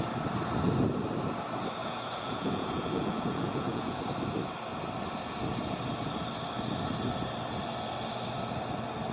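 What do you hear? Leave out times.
Jet engines of an Airbus A319 (CFM56) on the landing rollout.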